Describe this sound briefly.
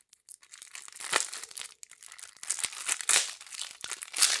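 Plastic wrapping on a deck of game cards being picked at and torn off, crinkling and crackling. A few faint ticks come first.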